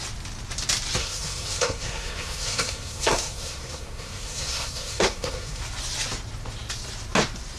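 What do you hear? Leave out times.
Handling and coiling an electrical extension cord.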